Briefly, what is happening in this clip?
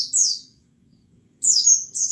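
Oriental white-eye (pleci) calling.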